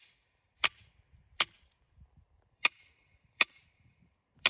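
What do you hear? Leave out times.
Sledgehammer striking the top of a steel T-post, driving it into the ground.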